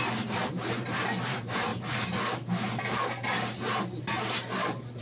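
Handsaw cutting wood with quick back-and-forth strokes, about three a second, over a steady low hum.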